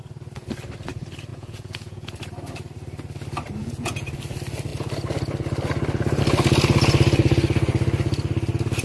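Small petrol engine of a portable water pump running steadily, growing louder from about halfway and peaking near the end before easing slightly.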